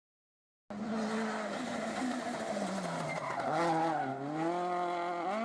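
Rally car engine passing at speed: the engine note starts abruptly about half a second in, sinks as the car comes off the throttle, dips once more, then rises sharply near the end as it accelerates hard.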